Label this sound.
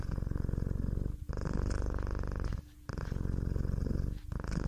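cat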